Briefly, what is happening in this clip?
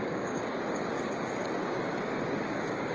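Steady rushing beach noise from surf and wind on a phone microphone.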